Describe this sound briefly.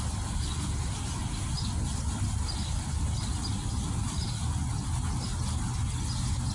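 Fountain jets splashing into a stone basin: a steady rush of falling water over a strong, steady low rumble.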